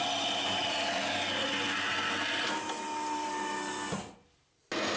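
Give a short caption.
A Contimac metal-cutting band saw runs, sawing through a small metal rod.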